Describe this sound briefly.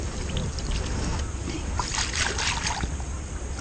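Shallow lake water sloshing and trickling at the shoreline as a released bass is let go by hand, in a few short bouts over a steady low wind rumble on the microphone.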